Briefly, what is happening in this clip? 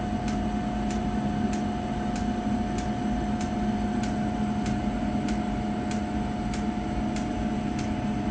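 Electrical equipment on a test bench humming steadily.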